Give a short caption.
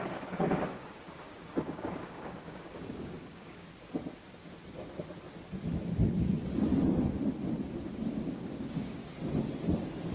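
Severe thunderstorm.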